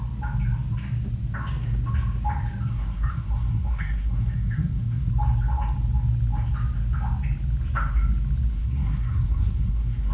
Old Concrete Rd, Penrith, UK - Drips in Chamber
dripping heard through cover of water installation. 2x hydrophones.